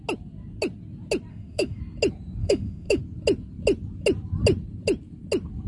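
Male watercock (cúm núm) calling: a series of about fourteen short notes, each falling steeply in pitch, that come faster and faster and stop about five and a half seconds in.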